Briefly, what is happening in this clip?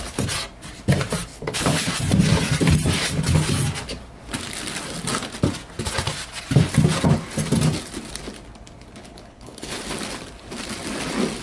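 Packing material being handled: styrofoam end caps rubbing against cardboard and a scanner's plastic bag crinkling, in irregular bursts with a few short pauses.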